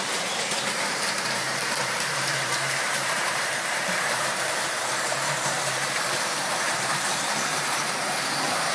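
A steady hiss with a faint low hum under it.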